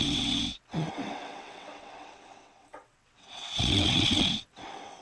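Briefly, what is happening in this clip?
Snoring during sleep.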